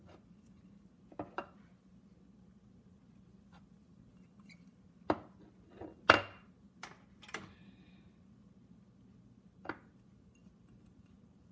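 Kitchen dishes and utensils being handled: a few short, scattered clinks and knocks, the loudest a little past the middle, over a low steady hum.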